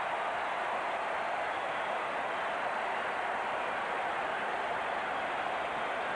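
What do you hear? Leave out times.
Steady noise of a large stadium crowd under a dome, a dense unbroken din that neither swells nor drops.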